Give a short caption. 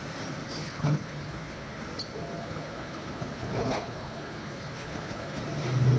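Horizontal metal-cutting band saw running steadily.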